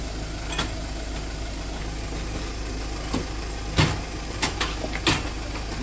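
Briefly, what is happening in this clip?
A vehicle engine idling with a steady low hum.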